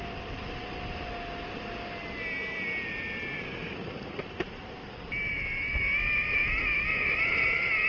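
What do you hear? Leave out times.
Riding on an electric skateboard: wind buffeting the camera microphone over the rumble of the wheels on tarmac.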